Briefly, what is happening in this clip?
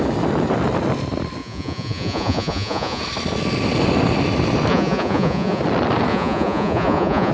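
DIY electric mountainboard under way on asphalt: a steady rumble of the tyres rolling over the rough surface and wind on the microphone, with a faint whine from the electric motors that drifts up and down in pitch with speed.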